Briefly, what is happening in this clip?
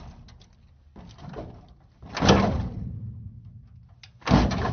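Metal breaking apart.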